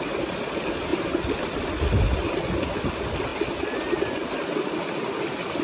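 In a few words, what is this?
stream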